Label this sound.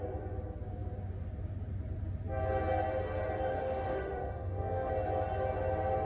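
train horn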